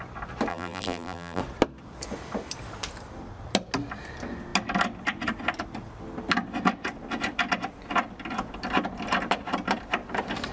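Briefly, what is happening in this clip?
Hand socket ratchet clicking in rapid runs with short pauses as nuts on the battery braces are wound down.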